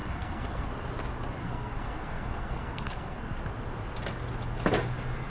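A few faint knocks and clatters as things are moved about in a car's hatchback boot, over a low steady background hum.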